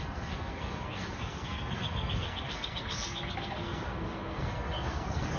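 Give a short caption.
Birds chirping in runs of quick repeated notes over a steady low rumble.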